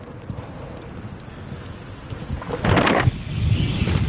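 Low outdoor background noise, then about three seconds in a short, loud rush as a mountain bike speeds up the folding kicker ramp close to the microphone and takes off.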